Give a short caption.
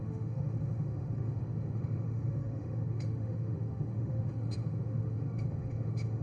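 Light metallic clicks and clinks of split-ring pliers, split rings and treble hooks being handled while hooks are changed on a fishing lure.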